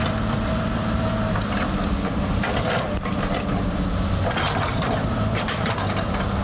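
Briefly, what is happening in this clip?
Komatsu PC200 hydraulic excavator's diesel engine running steadily under load with a steady whine, while brush and branches crack and snap and soil and rocks crunch under the bucket.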